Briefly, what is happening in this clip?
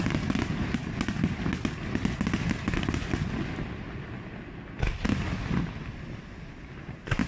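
Aerial fireworks display: shells bursting in close succession with dense crackling, an almost unbroken barrage.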